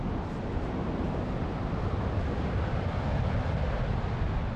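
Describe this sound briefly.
Lake Michigan waves washing onto the shore below the bluff, a steady surf noise, with wind gusting on the microphone.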